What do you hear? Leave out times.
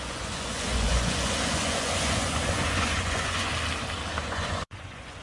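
Steady rush of floodwater flowing over a road ford.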